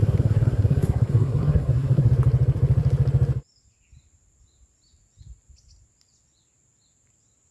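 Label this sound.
motorcycle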